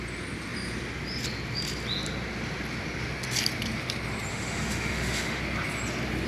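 Steady low outdoor rumble, with a few brief high chirps or squeaks between a half and two seconds in and a cluster of sharp clicks about three and a half seconds in.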